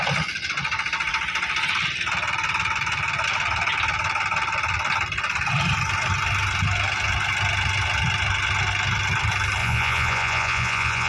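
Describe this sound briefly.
Sonalika DI 750 RX tractor's diesel engine running steadily while it drives the hydraulic tipper lifting a loaded soil trolley.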